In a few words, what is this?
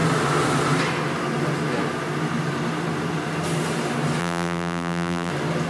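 kitchen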